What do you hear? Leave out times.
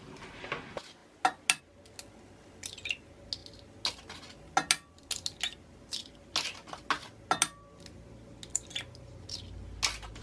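Eggs being cracked one after another into a stainless steel mixing bowl: a string of short, sharp taps and shell cracks at irregular intervals, with the eggs dropping into the bowl.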